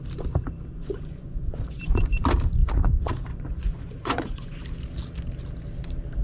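Knocks and clicks from a small aluminium boat and fishing tackle being handled during a cast and popper retrieve, over a steady low rumble. The loudest cluster of knocks comes about two to three seconds in, with another sharp knock a little after four seconds.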